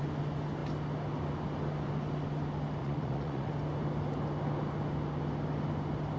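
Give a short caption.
Steady machine hum with a constant low drone and an even rushing noise underneath, unchanging throughout, with a few faint light ticks.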